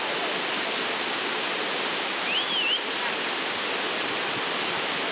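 Large waterfall plunging over a rock ledge: a steady, unbroken rush of falling water. A short high whistle rises and falls briefly about halfway through.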